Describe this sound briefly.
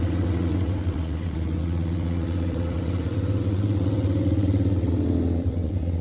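1973 Chevrolet Corvette V8 running as it warms up after a cold start.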